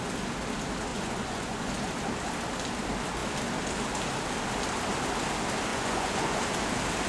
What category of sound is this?
Sound effects > Natural elements and explosions